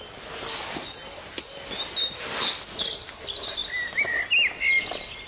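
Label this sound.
songbird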